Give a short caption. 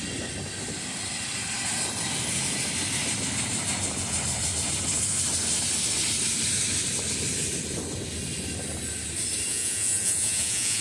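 Freight train cars (double-stack container cars, tank cars and boxcars) rolling past close by: a steady rumble and clatter of steel wheels on rail.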